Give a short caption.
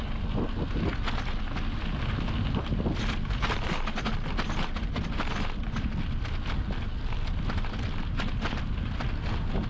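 An electric mountain bike jolting over a dirt trail, with wind buffeting the microphone: a steady low rumble with scattered knocks and rattles.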